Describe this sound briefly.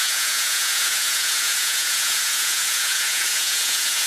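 Tamarind-marinated scad (ikan selayang) shallow-frying in hot oil, a loud, steady sizzle.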